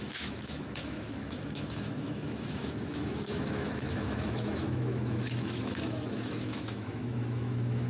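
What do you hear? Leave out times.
Plastic wrapping on a strapped clothing bale crinkling and crackling as a hand handles it, with scattered sharp clicks.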